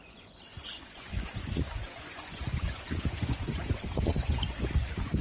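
Wind buffeting the microphone outdoors, a low irregular gusting that starts about a second in and grows stronger, after a quieter opening.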